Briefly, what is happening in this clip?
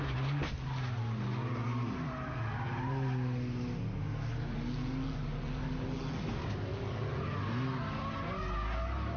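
Engines and tire squeal heard from inside a Grocery Getter enduro race car running in traffic, the engine revving up and down.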